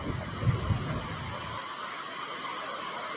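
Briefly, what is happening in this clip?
Jet airliner engine noise from a montage soundtrack.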